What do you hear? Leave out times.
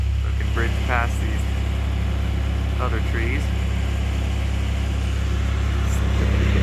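Vermeer mini skid steer's engine running steadily.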